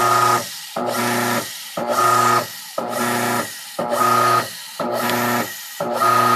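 Washing-machine drive motor on a test bench, driven by a Maytag/Whirlpool control board in its wash stage: it hums in short bursts about once a second, with brief stops between, going back and forth as in agitation.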